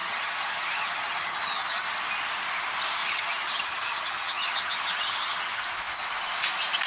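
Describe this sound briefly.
Several small songbirds chirping and singing short trills, one after another, over a steady hiss of outdoor background noise.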